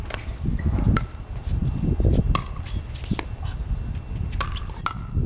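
A pickleball rally: sharp hollow pops of paddles striking the plastic ball back and forth, about six in all at irregular spacing, over a low rumble.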